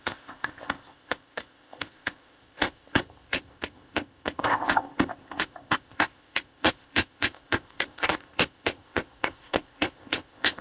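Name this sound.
hammering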